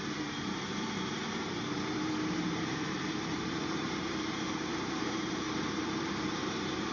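Off-road vehicle engine idling steadily, its hum rising a little in pitch about two seconds in and then holding.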